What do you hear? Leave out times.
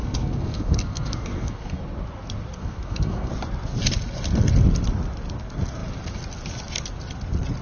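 Pruning shears and loppers snipping fruit-tree branches: a scattering of sharp clicks.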